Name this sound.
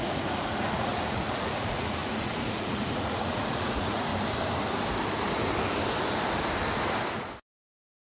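waterfall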